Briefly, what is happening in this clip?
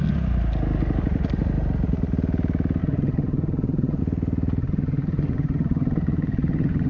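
Dirt bike engine heard from on the bike, its pitch rising and falling again and again as the rider accelerates and eases off.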